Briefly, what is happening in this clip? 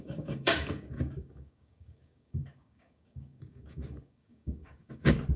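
Serrated kitchen knife sawing back and forth through the hard rind of a gem squash on a wooden chopping board.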